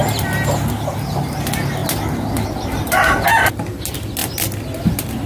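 A domestic chicken gives a short loud call a little past two and a half seconds in, over scattered faint ticks and a low steady hum.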